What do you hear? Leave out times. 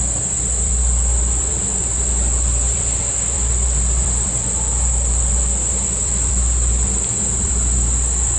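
Insects buzzing steadily and high-pitched in summer foliage.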